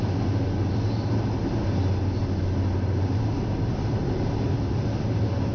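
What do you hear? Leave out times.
Steady running noise of a passenger train rolling slowly, heard from a carriage window: a constant low hum under a rumbling rush.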